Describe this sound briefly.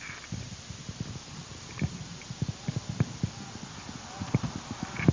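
Irregular low thumps and rubbing from a handheld microphone being carried while walking.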